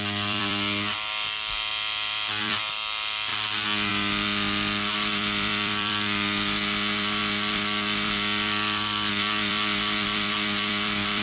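Pen-style cartridge tattoo machine with a beveler tip buzzing steadily as it hammers bevels into cased leather. The buzz drops out briefly about a second in and again for about a second soon after, then runs evenly until it stops at the very end.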